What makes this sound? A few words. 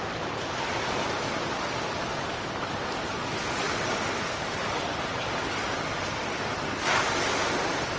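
sea waves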